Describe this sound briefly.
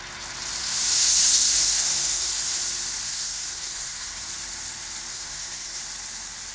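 Truck and half-pipe steel tipper trailer running while the body is raised hydraulically to tip gravel: a steady hiss over a faint engine hum.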